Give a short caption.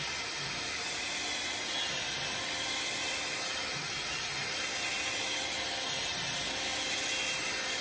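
CNC router spindle running steadily while its bit cuts grooves into a wooden board, a constant hiss with a faint wavering whine.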